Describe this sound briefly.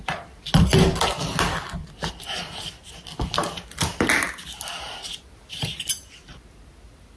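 Handling noises from household objects.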